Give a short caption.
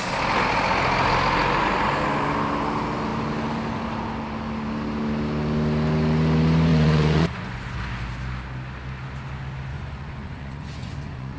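Iveco heavy diesel truck towing a hovercraft on a low-loader, its engine running as it drives by with other traffic.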